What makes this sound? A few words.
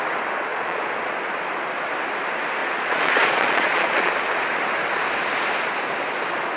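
noise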